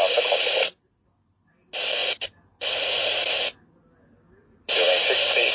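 ICOM handheld airband receiver's speaker playing air traffic control radio: a voice transmission over hiss cuts off suddenly about half a second in as the squelch closes. Two short bursts of plain hiss without a voice follow, the second close to a second long, and another voice transmission over hiss starts about four and a half seconds in.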